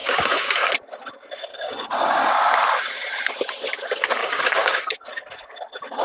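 Metal lathe cutting the face of a large 1018 hot-rolled steel disc. A rushing cutting noise swells and fades in waves, with scattered sharp ticks.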